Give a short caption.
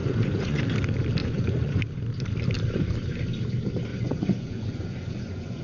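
KitchenAid Architect Series II KDTE304DSS dishwasher in its wash cycle, heard from inside the tub: water jets spraying and splashing over the racks and dishes in a steady rush. A faint low hum comes and goes, and the sound breaks off abruptly several times.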